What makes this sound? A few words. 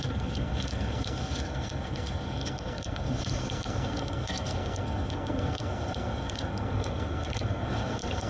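prop nut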